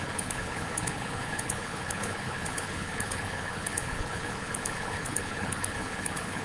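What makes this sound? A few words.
computer mouse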